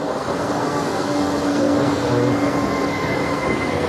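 Trenitalia Pop electric regional train pulling into a station platform: a dense steady rumble with a low hum, and a thin high squeal joining about halfway through as it comes to a stop.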